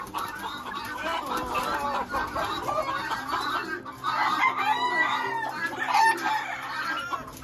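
Several caged roosters crowing and clucking over one another, with a longer crow about halfway through.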